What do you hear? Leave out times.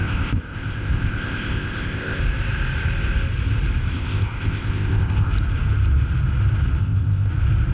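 Holden VY Commodore's 3.8-litre V6 running hard on a race circuit, its pitch drifting up and down gently with throttle and gear changes. It is heard under heavy rumbling wind and tyre noise on an exposed, low-mounted microphone.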